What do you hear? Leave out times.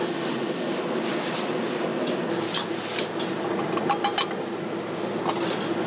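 Gas wok burner running steadily under a steel wok of noodles in bubbling broth.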